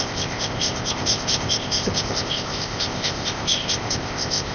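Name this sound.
paintbrush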